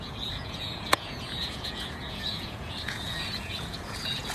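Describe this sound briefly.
Outdoor ambience with birds chirping steadily in the background.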